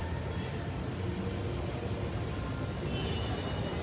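Steady low rumble of outdoor urban background noise in a pause between speech, with no distinct events.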